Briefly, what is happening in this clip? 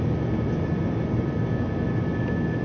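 Airbus A319 passenger cabin during the takeoff roll: jet engines at takeoff thrust with one steady high whine over a loud rumble from the wheels on the runway.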